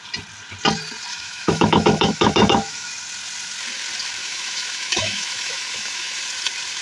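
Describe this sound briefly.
Diced onions frying in oil in a pot, stirred with a wooden spoon that knocks and scrapes against the pot again and again.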